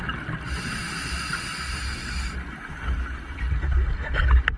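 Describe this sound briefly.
A scuba diver breathing through a regulator underwater.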